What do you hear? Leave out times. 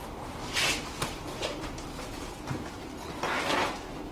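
Tram running, heard from aboard.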